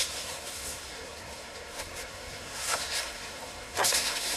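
Paper rustling as the pages of a large paper sales brochure are handled and turned by hand: a few soft brushes, then a louder rustle about four seconds in.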